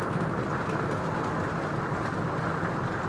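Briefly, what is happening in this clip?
Heavy rain pouring down steadily, an even hiss with a few sharper drip hits.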